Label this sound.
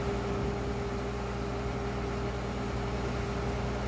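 drilling rig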